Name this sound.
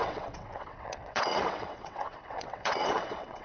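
pistol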